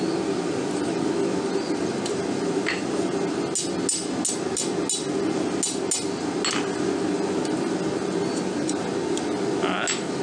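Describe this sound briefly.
Hand hammer striking hot quarter-inch round steel on an NC Cavalry anvil, bending it around a 3/8-inch round bar to form an eye. The strikes come in irregular runs with short pauses, over a steady low hum.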